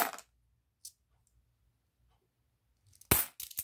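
Korean 500-won coins clinking as they are handled and dropped onto other coins: a burst of clinks at the start, a single small click about a second in, and another quick run of several clinks near the end.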